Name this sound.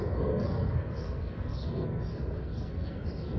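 chirping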